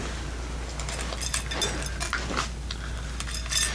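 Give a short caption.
Boston Terrier puppy eating from stainless steel bowls: irregular small clicks and clinks of food, teeth and tongue against the metal, over a steady low hum.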